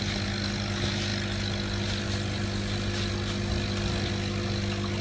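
Aquarium air pump humming steadily as it drives an airstone and sponge filter, a low even hum with a faint hiss over it.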